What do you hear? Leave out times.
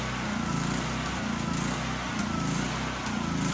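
North Star E420 420cc fuel-injected small engine running just after starting.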